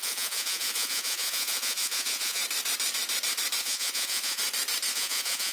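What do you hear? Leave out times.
Ghost-box style radio scanner sweeping stations, played loud through a small JBL portable speaker: continuous static chopped into a fast, even pulse.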